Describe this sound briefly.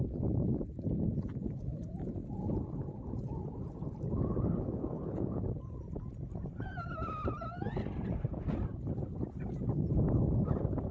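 Wind buffeting the microphone at a lakeshore, with small choppy waves lapping against the rocks.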